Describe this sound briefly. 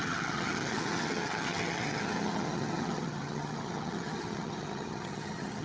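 Off-road SUV engine running.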